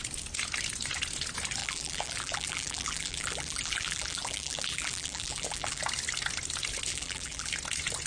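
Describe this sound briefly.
Heavy rain falling steadily, a dense, irregular spatter of individual drops hitting close by.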